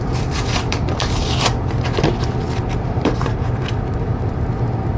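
Trading cards being handled: a few soft rustles and several sharp clicks over the first three and a half seconds, then only a low steady hum.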